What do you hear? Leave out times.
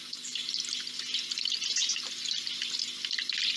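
Water trickling and dripping from a small stone garden cascade into its basin: a steady run of small irregular drips, with a faint steady hum beneath.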